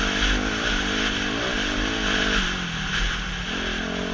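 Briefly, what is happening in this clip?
2006 Suzuki RM-Z250's single-cylinder four-stroke engine pulling hard on a dirt track, its pitch climbing under throttle and dropping sharply at each gear change, several times over. A steady rush of wind noise lies under the engine.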